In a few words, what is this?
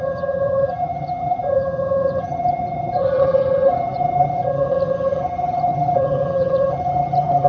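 level crossing alarm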